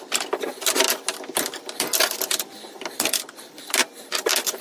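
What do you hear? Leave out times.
Hand tools and small brass and copper valve parts clinking and knocking on a wooden workbench as thermostatic expansion valves are taken apart for scrap: irregular sharp metallic clicks and clatter.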